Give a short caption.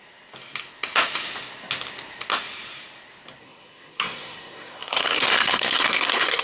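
Butter melting in a hot frying pan, sizzling and spitting in scattered sharp crackles.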